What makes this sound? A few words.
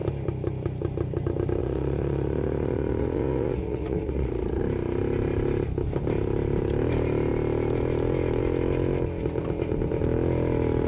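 motorcycle engine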